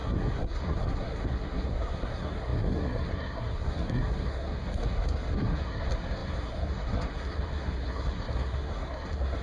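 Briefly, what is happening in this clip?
CSX diesel-electric freight locomotives idling.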